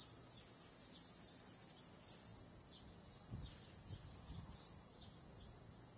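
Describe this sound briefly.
Chorus of cicadas.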